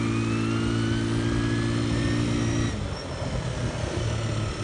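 Small Kymco-built four-stroke ATV engine, fitted with a replacement manual-choke carburetor rejetted to a 40 pilot and 95 main jet, held at high revs under throttle, then dropping back toward idle about three seconds in. The owner says this jetting gives the best throttle response, with no hesitation.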